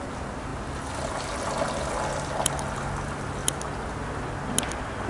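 Hands swishing chopped green herbs in a bowl of water, then lifting dripping handfuls so the water trickles and splashes back into the bowl. A few light knocks sound over it, the sharpest near the end.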